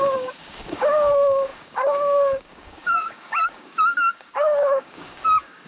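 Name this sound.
dog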